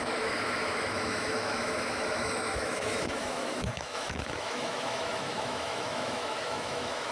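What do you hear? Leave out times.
Hair dryer running steadily.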